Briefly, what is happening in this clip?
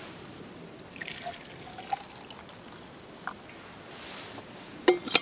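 A drink trickling as it is poured from an insulated steel bottle into a small cup.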